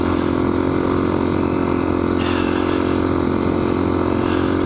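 Single-cylinder four-stroke engine of a 2013 Suzuki DR-Z400S running at a steady cruising speed on the move, with a steady low wind rumble on the microphone.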